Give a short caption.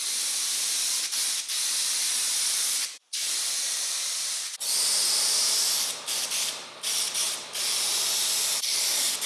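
Gravity-feed paint spray gun spraying.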